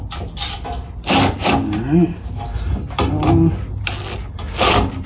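Cordless drill with a socket driver run in several short bursts, tightening the bolts that hold a gas regulator to a generator frame.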